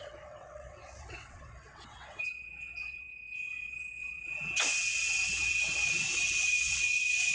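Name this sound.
train door buzzer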